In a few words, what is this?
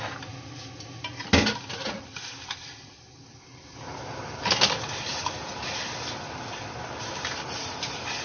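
cooking pot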